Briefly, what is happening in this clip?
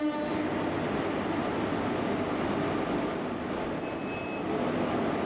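Indian Railways WAG-7 electric locomotive and ICF passenger coaches.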